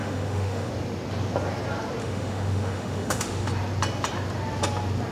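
A few light clinks and taps of glassware and bar utensils being handled on a worktable, with a quick run of four sharp ones a little past the middle, over a steady low hum.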